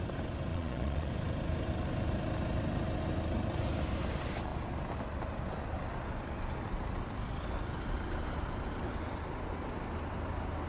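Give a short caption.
The 2016 Jaguar F-Pace's 2.0-litre four-cylinder turbodiesel running steadily at an even engine speed, with a low hum.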